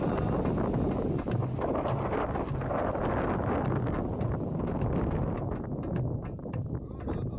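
Loud wind buffeting the microphone, a rumbling rush that covers a live darbuka rhythm and singing; the drum's taps show through, more plainly near the end.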